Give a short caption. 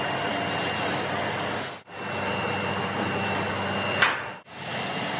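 Workshop machinery running with a steady noise and a constant high whine, broken by several brief gaps.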